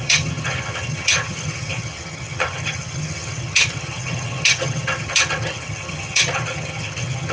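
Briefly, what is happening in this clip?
Kitchen scissors snipping the claws off boiled chicken feet.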